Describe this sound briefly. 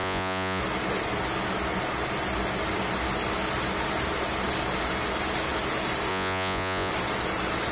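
Pork shoulder steak frying gently in oil in a stainless steel pan: a steady sizzle over a steady low hum.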